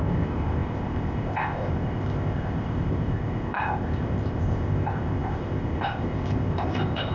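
Wooden spatula knocking and scraping against a skillet as its contents are scraped out into a bowl: two sharp knocks, then a run of lighter taps near the end, over a steady low hum.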